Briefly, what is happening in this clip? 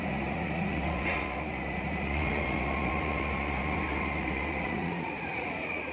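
Engine of a large 18-ton forklift running under load with a steady high whine over it.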